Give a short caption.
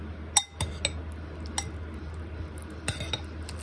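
Metal spoon scraping and clinking against a bowl while scooping beef meatballs and noodles out of broth.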